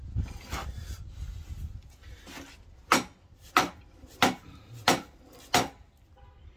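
Plastic-headed mallet driving a rubber trailing-arm bushing into a BMW E36 rear trailing arm: a few soft knocks as the bushing is set, then five sharp, evenly spaced blows about one and a half a second.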